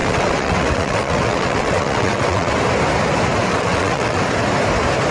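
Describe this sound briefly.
Fast river rushing over rocks in whitewater rapids: a steady, unbroken noise of water.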